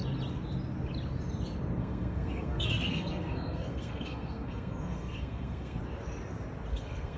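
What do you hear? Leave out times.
Budgerigars chirping in short, scattered calls, over a steady low background rumble.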